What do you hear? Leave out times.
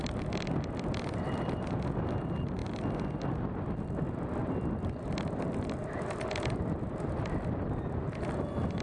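Wind buffeting the microphone of an SJ5000X action camera on a moving bicycle: a loud, steady rumbling rush.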